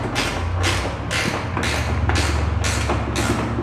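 Wrench tightening a bolt on a golf cart's mirror bracket and roof support: a regular run of short scraping strokes, about two or three a second.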